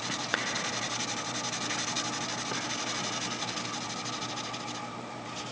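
Pencil shading on paper: rapid back-and-forth scratching strokes of the lead. The strokes stop about four and a half seconds in.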